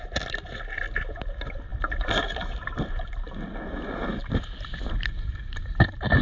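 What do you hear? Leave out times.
Underwater sound as heard through a camera housing: muffled gurgling water with scattered sharp clicks.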